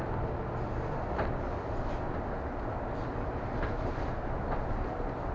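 City bus in motion, heard from inside: a steady low rumble of engine and road, with a few light rattles and clicks from the body here and there.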